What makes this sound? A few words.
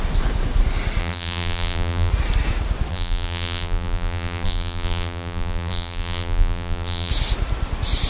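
spray can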